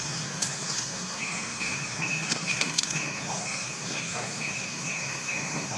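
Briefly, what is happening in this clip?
Outdoor ambience: a steady high hiss and a low hum.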